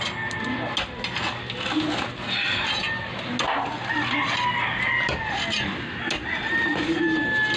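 Hand tools knocking sharply and irregularly against stony soil and the wood of a moringa stump as it is dug and chopped at, with chickens clucking in the background.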